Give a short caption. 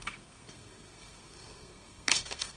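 Small craft scissors snipping glitter card.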